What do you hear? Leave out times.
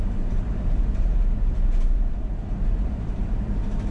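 Steady low rumble of a car driving at highway speed, tyre and engine noise heard from inside the cabin.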